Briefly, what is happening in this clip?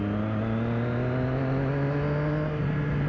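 Motorcycle engine under the rider, at steady revs.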